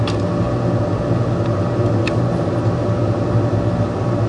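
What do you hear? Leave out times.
Steady machine hum made of several even tones, like a fan or motor running, with a few faint light ticks scattered through it.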